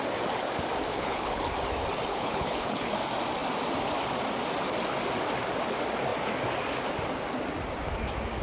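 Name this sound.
stream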